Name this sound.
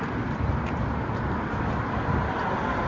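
traffic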